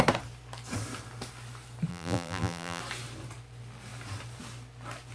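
Scattered rustles and light knocks of packaging being handled: a paper receipt and small grocery boxes moved about in a cardboard shipping box, over a steady low hum.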